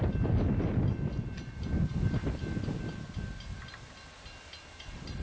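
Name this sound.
train horn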